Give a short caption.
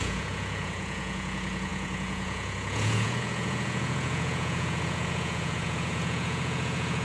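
Powertrac 439 tractor's three-cylinder diesel engine idling.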